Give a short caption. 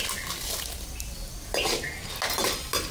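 Steel ladle stirring and scraping urad dal and chana dal frying in oil in a steel kadai.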